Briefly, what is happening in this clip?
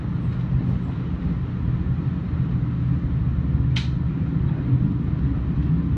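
Steady low rumble of a moving passenger train, heard from inside the car.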